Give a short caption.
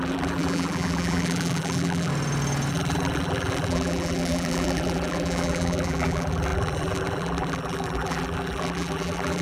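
Diesel engine of a Dongfeng Truong Giang dump truck running steadily as the truck drives slowly.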